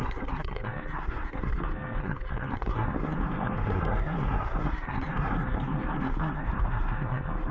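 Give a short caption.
Steady road and engine noise inside a moving car.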